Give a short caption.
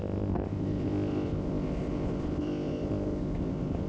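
Sport quad engine revving up and down while riding a rough dirt trail, with the rattle and scrape of the machine over rocks and ruts.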